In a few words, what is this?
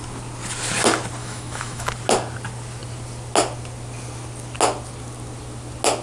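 laptop speaker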